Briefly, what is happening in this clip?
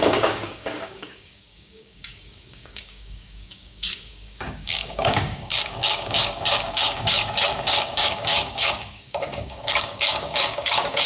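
Hand ratchet clicking in quick repeated strokes as the bolts holding a new brake disc to its hub are run in, in several runs with short pauses between them.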